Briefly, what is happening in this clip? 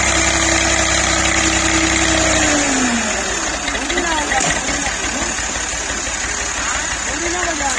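Massey Ferguson tractor's diesel engine working hard.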